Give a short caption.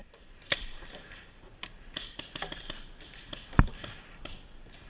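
Paintball markers firing scattered shots during a game: sharp single pops at irregular intervals.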